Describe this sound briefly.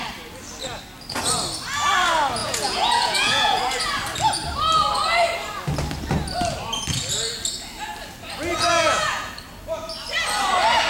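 A basketball dribbled on a hardwood gym court amid the squeaks of sneakers and players' voices, echoing in the hall.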